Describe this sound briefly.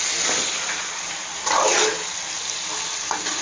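Mutton pieces and eggs sizzling in a metal kadai while a steel spatula stirs them, scraping and clinking against the pan at irregular moments over a steady frying hiss.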